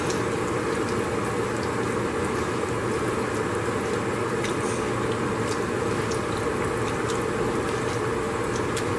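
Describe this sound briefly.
A pot of seafood-boil broth simmering on a gas stove with a steady hiss. Faint scattered bubbling ticks and soft liquid sounds come as a slotted spoon stirs through the broth.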